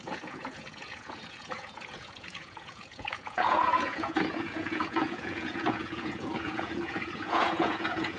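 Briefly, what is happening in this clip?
Water splashing and sloshing in a bucket as bird drinking containers are rinsed by hand under a running outdoor tap, with a few sharp knocks of the containers against the bucket.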